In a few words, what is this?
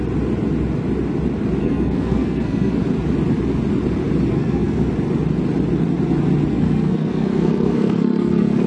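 road traffic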